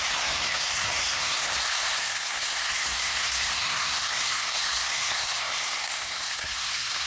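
Whole fish frying in a pan of hot oil, the oil sizzling steadily with a few small pops.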